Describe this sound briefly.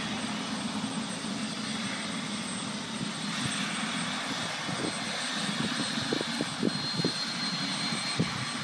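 Helicopter running steadily, a constant engine and rotor drone that does not rise or fall.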